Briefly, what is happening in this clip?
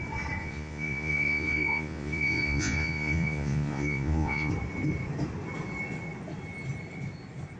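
Goods train of open freight wagons rolling past, with a low rumble and irregular wheel knocks.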